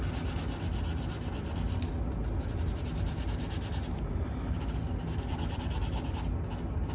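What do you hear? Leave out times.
A drawing tool scratching and rubbing across sketchbook paper in a run of strokes.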